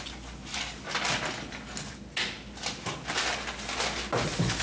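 Sheets of paper rustling and shuffling on a meeting table, in a string of short rustles, with a single sharp knock about two and a half seconds in.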